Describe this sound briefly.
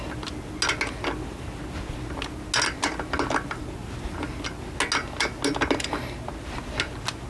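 Hand socket ratchet on an extension clicking in short, irregular bursts as the nuts holding a freewheeling hub body to a wheel hub are run down and snugged up by hand.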